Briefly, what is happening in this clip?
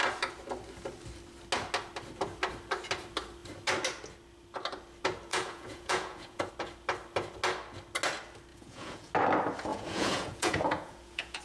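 Irregular clicks, knocks and clatter of hands and tools working on the wooden cabinet of a Fisher 550T stereo receiver as it is taken apart.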